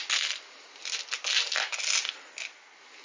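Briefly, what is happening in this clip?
Small metal screws clattering and clinking in a clear plastic compartment box as fingers sift through them, in a run of short rattling bursts.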